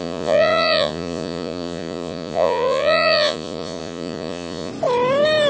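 Domestic cat meowing three times for food, each meow under a second and rising then falling in pitch, over a steady low background hum.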